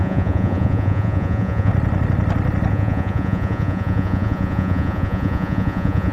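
BMW F 750 GS parallel-twin motorcycle engine running steadily as the bike slows down in low gear.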